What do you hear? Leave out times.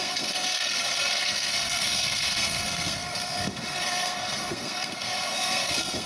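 Renault 155-54 tractor running under load, driving a flail hedge-cutter whose spinning head whirs and chops through hedge growth.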